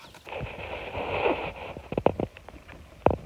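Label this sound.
puppy paws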